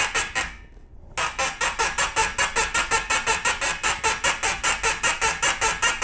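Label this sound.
bugle tube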